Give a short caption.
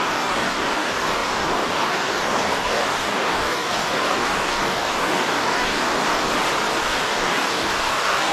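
Underground cave river rushing over and around rocks: a loud, steady sound of flowing water.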